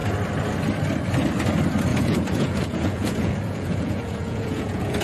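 Vintage Land Rover's engine running at low speed on a rough dirt track, a steady low rumble with sharp knocks and rattles from the body about once a second.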